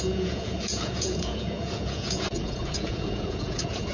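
Light, scattered clicks and clinks of a knife against a glass plate as raw chicken drumsticks are scored. The sharpest clicks come right at the start and about a second in, with a few more a little past halfway.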